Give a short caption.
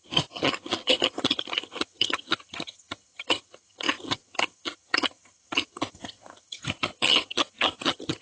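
Close-miked chewing of soft, sticky mochi rice cakes filled with red bean paste, fruit and whipped cream: wet smacking and sticky mouth clicks coming in irregular clusters.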